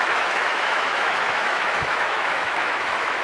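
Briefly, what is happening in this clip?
Large audience applauding steadily.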